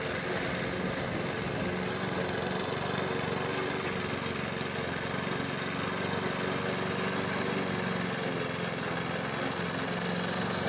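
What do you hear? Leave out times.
Radio-controlled lawnmower running steadily as it cuts grass.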